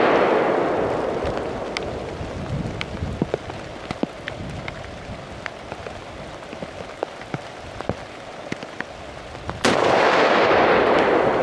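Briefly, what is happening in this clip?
Three shots from a Norinco M305 semi-automatic rifle in .308 Winchester.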